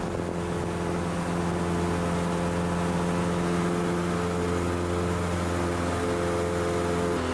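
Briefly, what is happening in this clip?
Cessna 172 floatplane's piston engine and propeller running at high power through the takeoff run and climb, heard from inside the cabin. The note stays steady.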